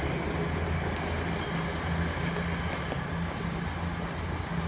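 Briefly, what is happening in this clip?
First Great Western InterCity 125 High Speed Train passing, with the Class 43 power cars' diesel engines running and steady wheel-on-rail noise.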